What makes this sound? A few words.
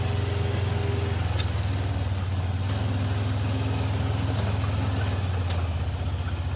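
skid steer engine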